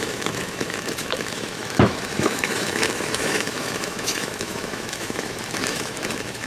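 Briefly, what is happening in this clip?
Sauce-glazed gar fillets sizzling and crackling on a wire grill over a portable gas stove's flame. A few sharp clicks stand out.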